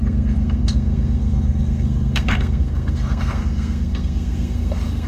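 A steady low motor hum runs throughout, with a few light clinks and clicks of dishes or utensils over it.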